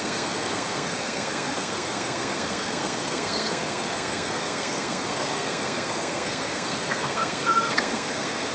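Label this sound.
ambient noise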